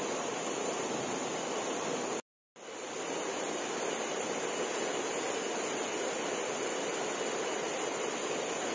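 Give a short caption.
Waterfall pouring steadily into a rock plunge pool, a constant rushing of water.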